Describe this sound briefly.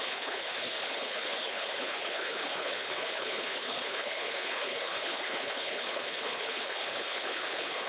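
Harbor Freight 4x6 metal-cutting bandsaw running steadily, its blade sawing through a flat steel bar in the vise.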